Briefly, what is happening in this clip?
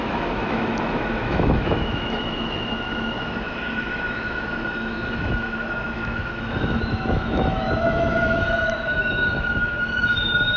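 R160 subway train running into an underground station: a loud rumble of steel wheels on rail that gradually eases as the train slows.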